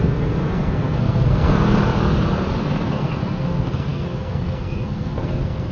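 Wind rumble on a moving bicycle-mounted camera's microphone while riding down a street, with road and traffic noise. The noise swells briefly about one and a half to two and a half seconds in.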